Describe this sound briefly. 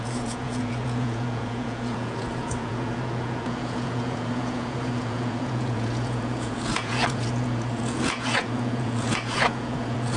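A knife slicing through a peeled kiwi and striking the cutting board.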